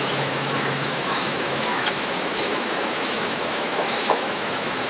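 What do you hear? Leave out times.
Steady high-pitched drone of insects.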